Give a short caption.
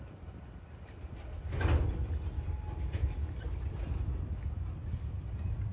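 Several TasRail diesel locomotives passing at slow speed, their engines making a steady low rumble.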